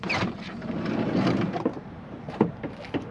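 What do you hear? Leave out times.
Footsteps.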